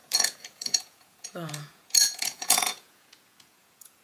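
Small hard makeup containers and tools clinking and clattering as they are handled and set down, in two short bursts about half a second in and again from about two seconds. A brief voiced sound comes between them.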